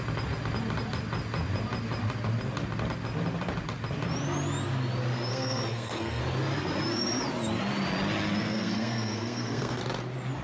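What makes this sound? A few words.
truck engine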